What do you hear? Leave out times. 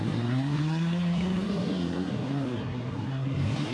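Several demolition derby cars' engines revving loudly together, their pitch rising and falling over and over as the cars accelerate, back up and spin their tires on dirt.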